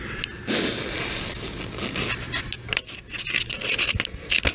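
Handling noise from a handheld camera being repositioned: a soft rustling scrape, then a run of sharp, irregular clicks and taps over the last two seconds.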